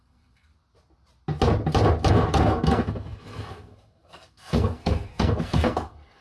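Ball-mill jar being shaken and knocked over a plastic tub to empty out ground aluminium powder: a rapid clattering rattle in two spells, starting about a second in and again about four seconds in.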